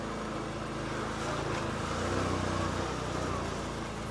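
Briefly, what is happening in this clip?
Can-Am Outlander 500 ATV's V-twin engine running steadily at trail speed.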